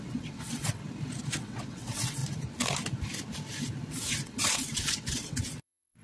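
Plastic cling film crinkling and rustling as it is pulled and stretched over a glass bowl, in a string of irregular crackles, the loudest about three seconds in and again near five seconds.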